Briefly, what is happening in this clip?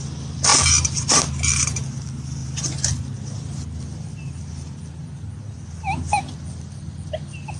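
Several short rustling swishes through grass from a metal detector's coil being swung over a lawn.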